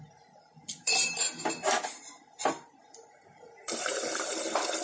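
A metal slotted spatula clinking and knocking against a metal kadai and set down on the stovetop, several sharp strikes. About four seconds in, a steady hiss sets in suddenly: the fish curry boiling hard over a high gas flame.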